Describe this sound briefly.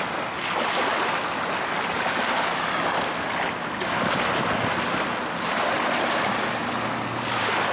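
Small waves washing onto a sand beach.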